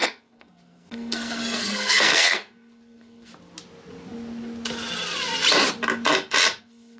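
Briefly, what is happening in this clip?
Cordless impact driver driving screws into a wooden tabletop in a few short bursts.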